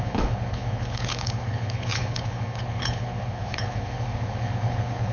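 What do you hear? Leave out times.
Steady low hum of laboratory equipment with a faint held tone. Over it come several sharp clicks and knocks from a glass jar and its metal lid being handled on a steel bench.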